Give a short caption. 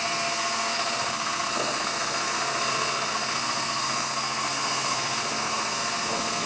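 CNC automatic wood lathe running: a steady machine whine of several even tones over a constant hiss.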